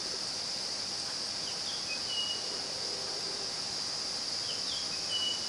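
Steady high-pitched drone of insects, with a bird calling twice, about three seconds apart, each call a short phrase ending in a held whistle.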